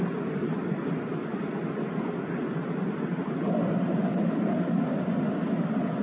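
Stream water rushing steadily over rocks and down a small rapid, a continuous low rushing noise that grows a little louder and fuller about three and a half seconds in.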